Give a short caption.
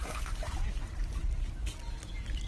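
Outdoor wind rumbling on the microphone, with scattered faint clicks and ticks over it.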